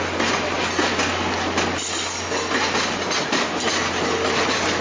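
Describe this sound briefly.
Stainless-steel passenger cars of VIA Rail's The Canadian rolling slowly past, their steel wheels clattering over rail joints and switches.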